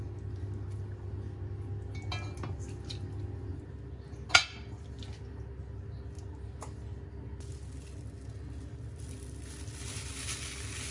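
Kitchen sounds over a steady low hum: a few clinks of dishes and one sharp click about four and a half seconds in. Then, from about seven and a half seconds in, a sizzle of food frying in a pan rises and keeps going.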